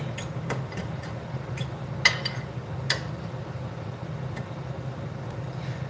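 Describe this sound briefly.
Metal fork clinking and scraping against a ceramic bowl while mashing butter into potatoes.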